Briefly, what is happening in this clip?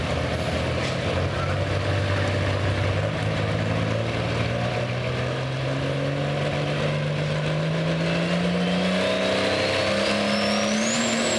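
Turbocharged diesel engine of a Light Pro pulling tractor revving up and pulling the sled under load.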